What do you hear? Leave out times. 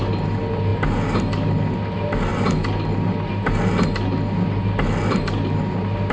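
Metal shaper taking a 40 thou cut in metal.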